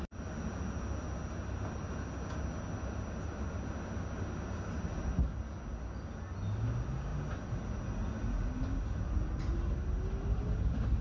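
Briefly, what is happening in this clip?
R68A subway car running on the rails, a steady rumble of wheels and car with a few single clicks from the track.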